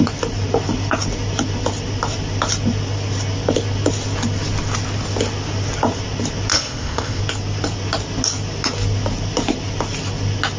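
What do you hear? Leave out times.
Wooden spoon stirring dry flour and cocoa powder in a stainless steel bowl: scraping.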